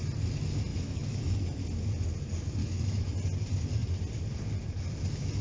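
Freight train of Hccrrs enclosed double-deck car-carrier wagons rolling past, a steady rumble of wheels on the rails.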